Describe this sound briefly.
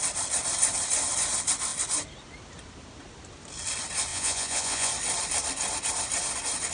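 Toothbrush bristles scrubbing a water turtle's wet shell.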